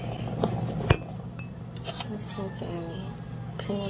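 A table knife clinking and scraping against a plate while spreading a sandwich: several sharp clinks, the loudest about a second in.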